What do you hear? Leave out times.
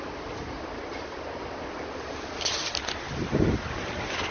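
Steady outdoor background noise with low wind rumble on the microphone and a few soft handling bumps.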